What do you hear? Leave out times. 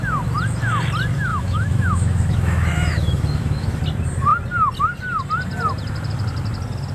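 Koak kaok (friarbird) calling: harsh, crow-like calls and several quick runs of short arched notes, over a steady low hum.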